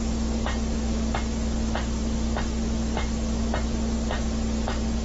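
Hammer striking red-hot iron laid over an anvil-mounted cutter (hardy) to cut the nose of a forged wolf head shorter: about ten light, evenly spaced blows, roughly one every two-thirds of a second, over a steady low hum.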